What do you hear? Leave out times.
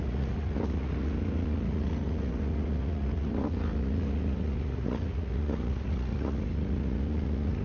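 ATV engine running under way on a dirt trail, its revs rising and falling with the throttle, with occasional knocks and clatter from the bumps.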